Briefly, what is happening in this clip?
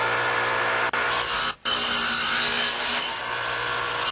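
Table saw with a dado head cutter running with a steady hum and cutting half-lap joints in oak.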